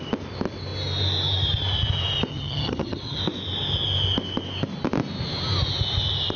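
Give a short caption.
Aerial fireworks going off: a rapid, irregular string of bangs and crackles from bursting shells.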